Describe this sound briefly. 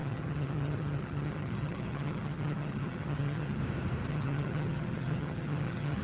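Union Pacific diesel locomotives approaching, their low engine hum growing steadily louder.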